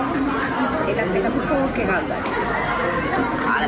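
Indistinct chatter of several people talking at once in a large room, steady throughout with no clear words.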